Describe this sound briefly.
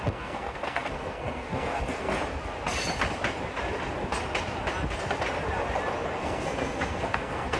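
Mumbai suburban electric local train running at speed, heard from on board: a steady loud rumble and rushing noise with scattered clicks of the wheels over the rail joints.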